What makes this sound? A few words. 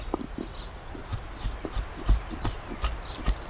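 woodworking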